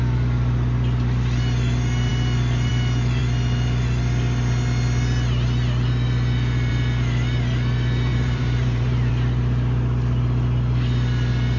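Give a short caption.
A boat engine runs steadily underneath.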